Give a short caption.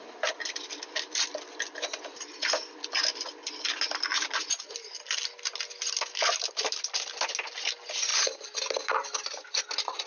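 Many quick, irregular clicks and light knocks of wooden staves being handled, as a row of taped Douglas fir staves is stood up and bent round into a cylinder.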